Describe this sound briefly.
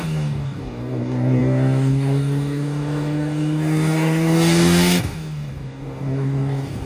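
Turbocharged 2.0-litre four-cylinder of a 420 whp Mitsubishi Lancer Evolution X with a full titanium exhaust, heard from inside the cabin as the car accelerates through the gears.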